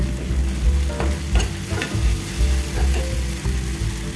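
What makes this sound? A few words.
frying pan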